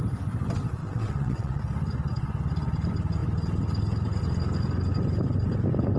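Motorcycle engine running steadily with a low rumble, heard from on board the moving bike.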